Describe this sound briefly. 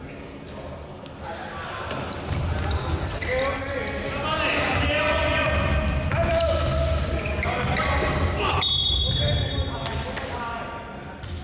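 A basketball bouncing on an indoor court amid players' voices calling out and short high shoe squeaks, all echoing in a large sports hall.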